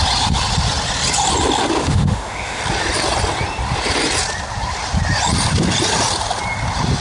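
Redcat Blackout RC monster truck with a VXL brushless system on a 3S LiPo, driving fast across grass. Its high motor whine and tyre noise swell and fade a few times as it speeds up and turns, over low, irregular rumbling.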